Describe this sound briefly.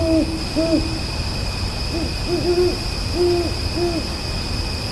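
An owl hooting softly: a series of short, low hoots, mostly in pairs, about nine in all, over a faint steady high-pitched hum.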